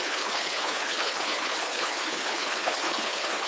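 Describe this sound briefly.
Waterfall: a steady, unbroken rush of falling water that does not change over the whole stretch.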